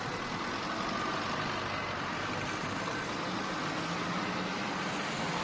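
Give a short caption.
Steady motorway traffic noise from vehicle engines running.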